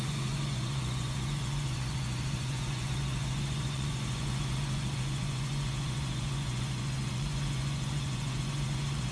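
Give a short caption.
Helicopter engine and rotor drone heard from inside the cabin: a loud, steady hum that does not change.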